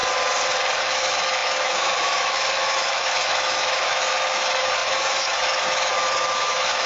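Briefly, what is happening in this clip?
Home-movie film projector running with a steady, even mechanical whir.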